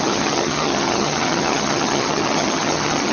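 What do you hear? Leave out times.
Waterfall on a hill stream: water pouring with a loud, steady rush.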